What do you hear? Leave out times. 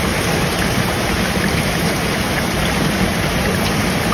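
Steady rain falling, an even hiss.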